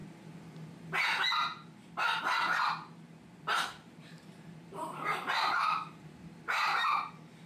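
A Shiba Inu barking at a cardboard box it dislikes: repeated sharp barks, singly and in quick clusters of two or three, about every second.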